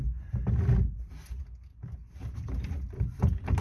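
Rotary steering helm and its push-pull cable being handled: irregular low rumbling and rubbing, with a few short knocks, as the cable is moved in and out of the helm housing.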